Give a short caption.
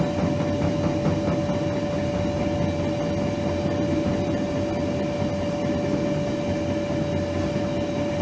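A train running along the track, heard from inside.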